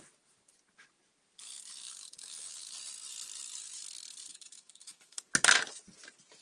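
Adhesive tape runner drawn along a paper strip for about three seconds, a steady ratcheting hiss, after a few soft clicks of paper being handled. A short, loud handling noise comes about five seconds in as the strips are put together.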